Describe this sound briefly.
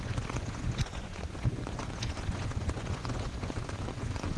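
Heavy, steady rain falling on an umbrella held overhead.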